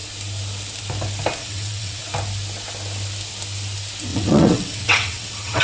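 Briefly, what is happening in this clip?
Minced garlic and ginger sizzling in oil in a stainless steel frying pan, stirred with a wooden spatula that scrapes and knocks against the pan.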